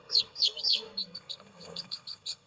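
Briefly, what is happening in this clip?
Newly hatched chicken chicks peeping: rapid runs of short, high cheeps.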